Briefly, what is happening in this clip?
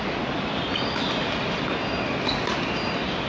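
Steady background hum like distant traffic, with a few sharp knocks of a tennis ball being struck or bounced.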